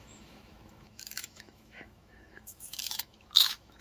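A fresh raw pea pod being bitten and chewed close to the microphone: a few irregular crisp crunches, the loudest near the end.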